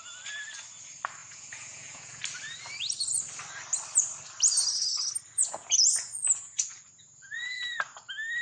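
Long-tailed macaques screaming: loud, shrill, rising screeches in the middle, then a series of short, arched crying calls from the baby macaque.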